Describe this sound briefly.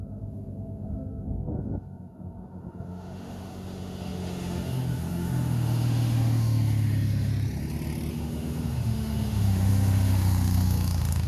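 Quad-bike (ATV) engines running as two ATVs come up and pass close by on a gravel trail, one after the other, the engine note shifting in pitch as they accelerate, with tyre noise on the gravel.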